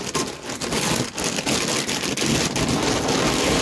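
Clear plastic packaging bag crinkling as a floral baby sleeper is pulled out of it: an irregular run of crackles that grows denser and louder in the second half.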